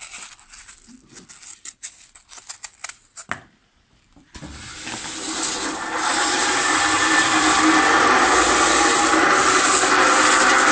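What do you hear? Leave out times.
Plastic sanding backing pads clattering and knocking as they are handled.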